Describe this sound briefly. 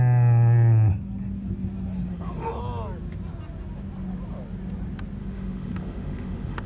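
Jeep Wrangler Rubicon's 4.0-litre inline-six running at low revs with a steady hum as it crawls over dirt mounds, getting a little louder as it passes close.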